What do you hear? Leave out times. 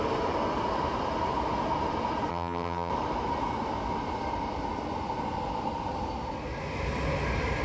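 Chinese high-speed train running at speed.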